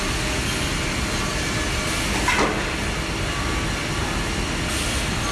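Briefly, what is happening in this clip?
Woodmaster WM-S260 defect-cutting saw line running with a steady mechanical whir.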